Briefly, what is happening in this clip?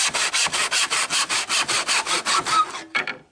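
Backsaw cutting through a timber board held in a wooden saw box.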